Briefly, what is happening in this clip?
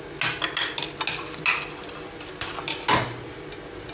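Plastic cling wrap being peeled off a plate, crinkling and crackling in irregular sharp snaps.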